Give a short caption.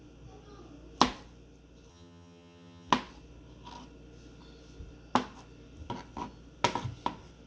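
Kitchen knife cutting through peeled hard-boiled eggs and knocking on a plastic cutting board.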